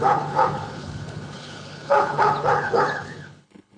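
Dogs barking at an animal shelter: two barks, then after a pause a quicker run of about four, over a steady low hum; the sound cuts off shortly before the end.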